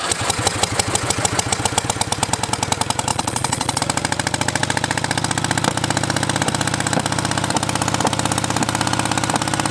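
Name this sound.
car engine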